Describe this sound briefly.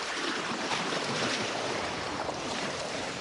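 Sea water rushing and splashing along the hull of a sailboat under sail, with wind noise on the microphone.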